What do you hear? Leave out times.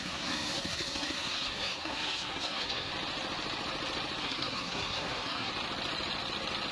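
Stationary diesel engine running steadily, belt-driving a circular saw blade that rips lengthwise through a coconut-palm log to cut beams. A high, steady whine from the blade sits over the engine.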